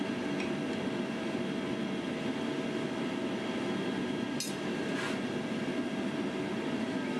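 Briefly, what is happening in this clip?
Gas forge burner running with a steady rushing noise.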